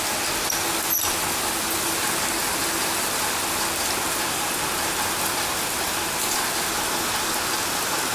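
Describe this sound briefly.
Steady rain falling on a flat concrete rooftop and splashing on the wet surface.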